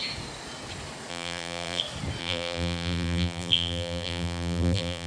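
Background birds: a few short, high chirps spaced a second or two apart, with some brief low steady notes, over an uneven low rumble.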